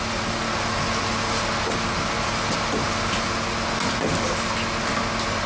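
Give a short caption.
Bus engine running with a steady drone, heard from inside the bus.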